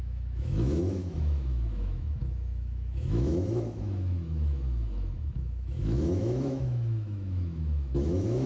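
BMW 330e's turbocharged four-cylinder engine idling through an aftermarket sports exhaust, then revved four times while the car stands still. Each rev climbs quickly and drops back to idle over a second or two.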